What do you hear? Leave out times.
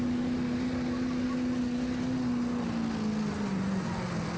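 Chevrolet Silverado diesel pickup engine running flat out under heavy load as it drags a weight-transfer pulling sled, loud and steady.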